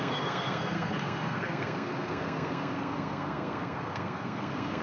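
Steady roadside traffic noise. A faint high whine stops about a second in.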